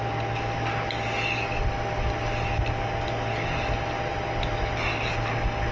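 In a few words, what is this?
vegetable peeler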